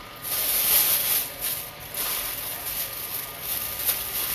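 Thin plastic bag rustling and crinkling as it is handled and opened, loudest in the first two seconds, with a small click about four seconds in.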